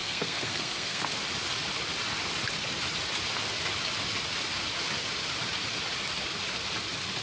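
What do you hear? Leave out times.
Hail and rain pelting down in a steady hiss, with scattered sharp ticks of hailstones striking.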